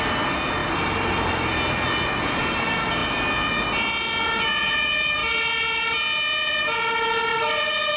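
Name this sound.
fire engine siren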